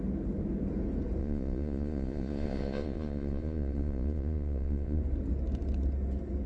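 Steady low engine and road rumble heard from inside a moving car's cabin as it drives along a paved road.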